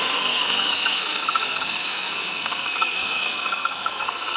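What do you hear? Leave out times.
Electric motors and coaxial twin rotors of an Esky Big Lama RC helicopter whining in flight. The pitch of the whine dips and recovers now and then, and the sound grows louder and softer as the helicopter moves about.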